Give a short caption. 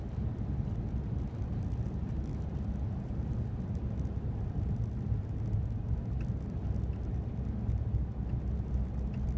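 Car engine and tyres heard from inside the cabin while driving on a snow-covered road.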